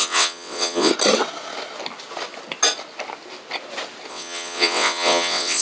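A fork clinking against a plate while eating: one sharp clink about a second in, a lighter one near three seconds, and small scattered ticks in between.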